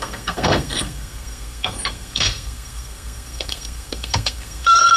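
Door knob and lock turned and the door pushed open: a handful of scattered clicks and knocks. About five seconds in, a telephone starts ringing, the loudest sound.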